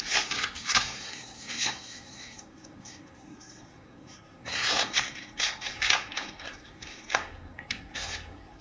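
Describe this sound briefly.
Scissors snipping through folded paper, cutting a row of strips: quick runs of short snips with brief pauses between them.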